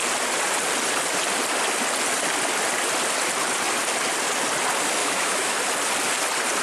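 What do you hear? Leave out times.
A shallow, rocky river rushing and splashing over stones in a steady, even flow.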